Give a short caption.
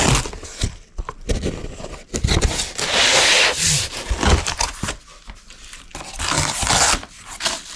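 Cardboard shipping box being opened and unpacked by hand: cardboard and packing paper rustling, bubble wrap crinkling, and scattered knocks.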